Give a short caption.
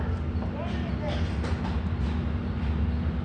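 Indistinct voices talking over a steady low rumble and hum.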